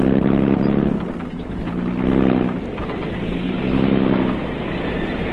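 A vehicle engine running with a low hum, swelling and easing off several times.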